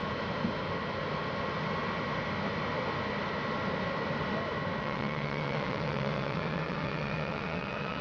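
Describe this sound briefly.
Jet engines of Air Force One, a Boeing 707-based VC-137C, running on the ground: a steady roar with a whine that climbs slowly in pitch as the engines spool up for taxiing.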